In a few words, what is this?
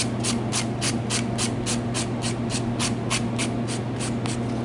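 nail file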